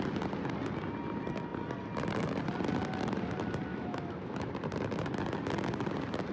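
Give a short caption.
Fireworks display: a dense, continuous barrage of bangs and crackling from many shells bursting at once, with no let-up.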